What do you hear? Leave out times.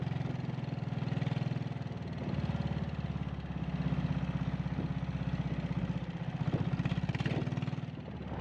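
Small boat engine running steadily as it drives a narrow boat along a channel.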